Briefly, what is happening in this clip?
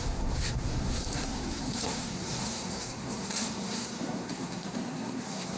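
Spruce boughs rustling and their twigs crackling as they are handled and laid onto a lean-to's pole frame, with scattered sharp clicks throughout.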